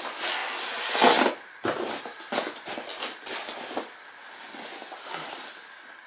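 A body shifting and bumping on a vinyl-covered Harbinger folding exercise mat: a run of rustles and soft thumps as hands, knees and legs move and land on the mat. It is loudest about a second in and dies away over the last couple of seconds.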